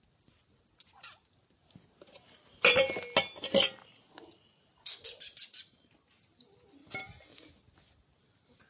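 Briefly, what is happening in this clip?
Cricket chirping in a steady, rapid high-pitched pulsed trill.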